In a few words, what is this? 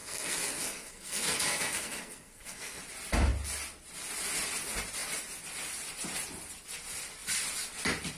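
plastic bag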